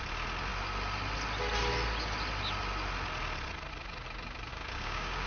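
Remote-control model cement mixer truck driving over dirt, its motor running steadily with a low hum. It grows louder about one and a half seconds in, eases off midway and swells again near the end.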